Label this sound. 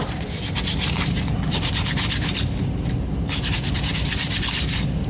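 sandpaper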